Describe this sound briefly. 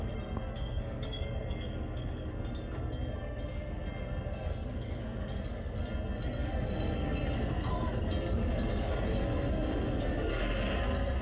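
Tugboat's diesel engine running with a steady low throb.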